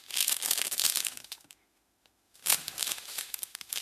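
Small clear plastic zip-lock bags of diamond-painting rhinestones crinkling as they are handled. The sound comes in two spells, with a short pause about two seconds in.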